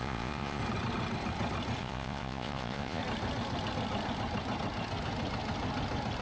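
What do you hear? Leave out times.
Small single-cylinder diesel engine running steadily with a fast, even beat, driving a sugarcane juice press through a belt and pulleys while cane is crushed between its steel rollers.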